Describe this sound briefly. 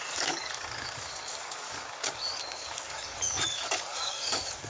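Fishermen handling nets, crates and a bucket beside a beached fishing boat: scattered sharp knocks and clatter over a steady hiss of wind and surf.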